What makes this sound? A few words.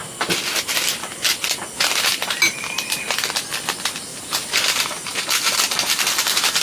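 frying pan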